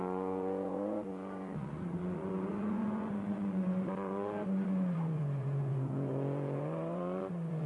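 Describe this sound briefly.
Formula Ford single-seater's engine revving hard and lifting off again and again as the car accelerates and brakes between slalom cones.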